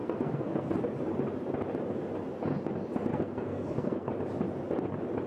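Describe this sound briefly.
Aerial firework shells bursting in a fireworks finale barrage: a dense, continuous rumble of overlapping bangs and crackles without a pause.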